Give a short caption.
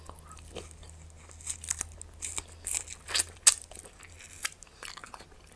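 Close-miked eating sounds: chewing and biting chicken and rice in yogurt sauce, with wet tearing of the meat by hand. Scattered sharp clicks and crackles sound throughout.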